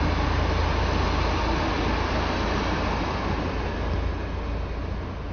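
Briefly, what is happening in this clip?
SU46 diesel locomotive hauling passenger coaches, approaching with a rising engine rumble.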